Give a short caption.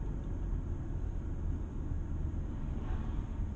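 Car engine and tyre noise heard from inside the cabin while driving slowly on a winding mountain road.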